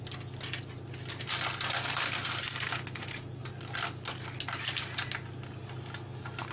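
A spatula spreading thick cake batter over parchment paper on a baking tray: irregular scraping, paper crinkling and small clicks, busiest about one and a half to two and a half seconds in, over a steady low hum.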